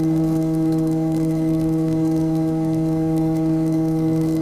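Steady electrical hum made of several evenly spaced tones over faint hiss, heard through a light aircraft's intercom audio.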